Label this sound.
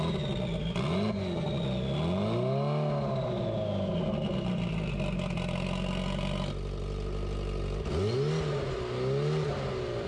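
UTV engine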